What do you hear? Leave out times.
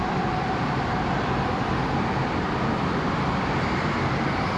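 Sodi SR5 rental kart's engine running at racing speed.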